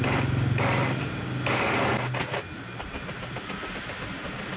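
Epson L3110 inkjet printer printing: the print head carriage shuttles in repeated passes over a steady motor hum as pages feed out. The hum drops away about two and a half seconds in, leaving quieter mechanical clicking and whirring.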